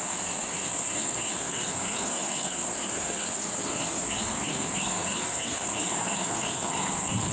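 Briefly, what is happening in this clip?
Steady, high-pitched drone of insects, with rows of quick repeated chirps that fade in and out over it.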